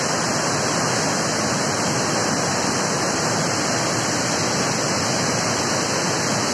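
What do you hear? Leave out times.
Steady rush of falling water.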